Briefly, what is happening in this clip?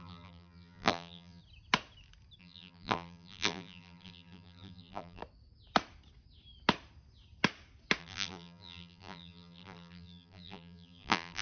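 Sharp knocks of a knife chopping on a cutting board.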